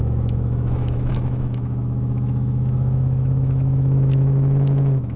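Chevy Silverado 4.8 L V8 with a partly finished 3-inch exhaust, heard from inside the cab while cruising: a loud, steady exhaust drone that creeps slightly up in pitch, with a few light clicks. Near the end the drone drops away suddenly.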